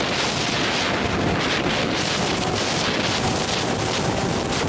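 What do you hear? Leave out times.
Constant wind roar on a helmet-mounted GoPro 3 at road speed on a motorcycle, with a faint, steady engine note underneath.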